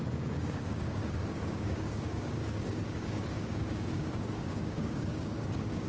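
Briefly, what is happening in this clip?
Stationary Gillpreet 962 combine harvester running with its threshing and cleaning mechanism engaged: a steady, loud mechanical din of the engine, belts and threshing drum turning.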